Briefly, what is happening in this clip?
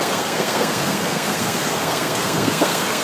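Steady rushing of flowing water from a stream or river, with a few brief louder ticks.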